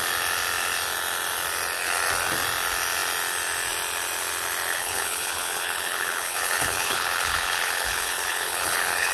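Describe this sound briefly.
Wahl KM2 electric animal clippers with a #40 surgical blade running steadily as they shear a long-haired Persian cat's coat.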